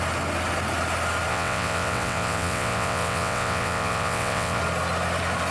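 Heavy diesel engine of a Scania truck running steadily under load, hauling two loaded coal trailers, with a constant low hum and no change in pitch.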